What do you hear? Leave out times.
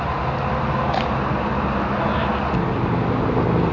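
Steady low rumble of outdoor ambient noise at a ball field.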